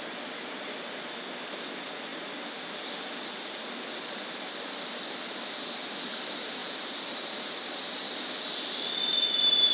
Parque da Cantareira - Núcleo do Engordador - Trilha da Cachoeira - ii
register of activity